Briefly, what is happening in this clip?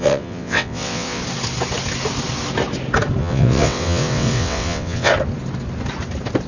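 Kitchen tap running into the sink during hand dishwashing, shut off and turned back on several times, with frequent clinks and knocks of cutlery, dishes and a pan.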